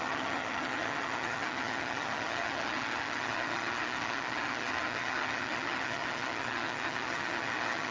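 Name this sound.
motorcycle engine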